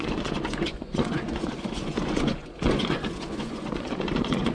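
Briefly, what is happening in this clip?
Electric mountain bike ridden over a dirt and rock forest singletrack: tyre noise over the ground with frequent irregular knocks and rattles from the bike as it rolls over bumps, and the loudness rising and falling with the terrain.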